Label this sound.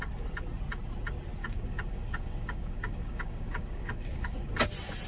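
truck engine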